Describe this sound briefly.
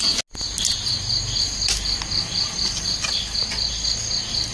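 Crickets chirping in a steady, evenly pulsing high trill. Small clicks and taps of hands working on a cutting board sound over it.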